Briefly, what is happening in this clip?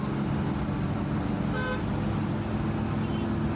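Intercity bus engine running steadily under way, heard from inside the driver's cab.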